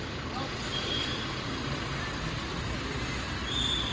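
Motor vehicles running on the road at close range, a steady low rumble of engines and traffic, with a few short faint high tones over it.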